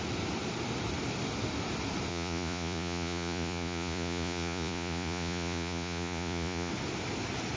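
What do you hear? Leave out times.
Waterfall of the Bhagirathi (Ganga) river at Gauri Kund, water pouring over the rocks into the pool in a loud, steady, unbroken rush.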